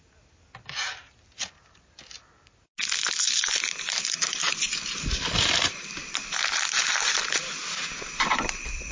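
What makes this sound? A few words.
food wrapper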